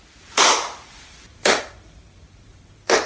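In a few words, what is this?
hand clap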